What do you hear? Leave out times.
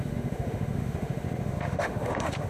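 A small motorcycle engine idling steadily, with people talking around it.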